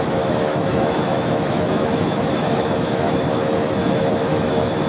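Breguet Alizé's Rolls-Royce Dart turboprop running on the catapult, a steady whine over the rush of the propeller with no change in pitch or level.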